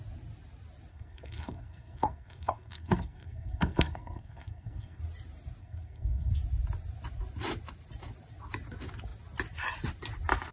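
Kitchen knife slicing through a baked apple cake on a wooden board: crisp crunches of the crust and sharp knocks of the blade against the board, many times over a low handling rumble.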